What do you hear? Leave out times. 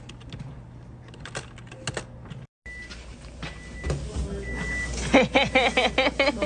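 Typing on a computer keyboard with mouse clicks, over a steady low hum.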